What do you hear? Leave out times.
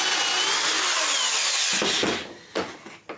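Corded drill boring pocket holes with a stepped bit through a pocket-hole jig.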